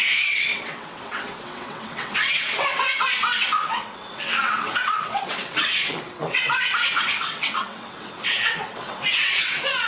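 A baby laughing in repeated high-pitched bursts, about every one to two seconds.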